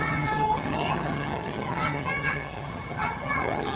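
Young children's high-pitched voices calling out as they play, with one long high call near the start and shorter calls after it.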